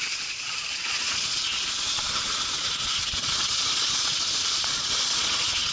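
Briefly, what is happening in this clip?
Snowboards sliding and carving on firm, packed snow: a continuous hissing scrape that swells and fades with the turns, with a few brief lulls.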